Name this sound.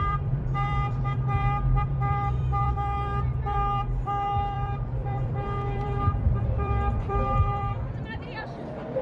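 car horn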